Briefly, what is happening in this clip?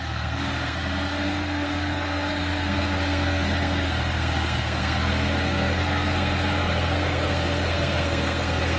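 Sonalika DI-50 RX tractor's diesel engine running steadily while pulling a tillage implement through the field, growing steadily louder as the tractor comes closer.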